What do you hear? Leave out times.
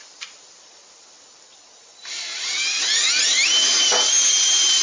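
Cordless drill boring into the front fender of a Lexus GX 460 to cut a snorkel hole. It runs in four bursts.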